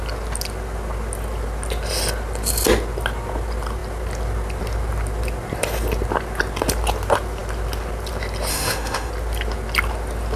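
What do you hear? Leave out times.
Close-miked chewing and biting of mutton curry with rice: wet mouth sounds with scattered sharp smacks.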